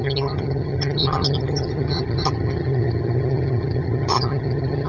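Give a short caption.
Steady low hum inside a car cabin, with a faint steady whine above it and scattered small clicks.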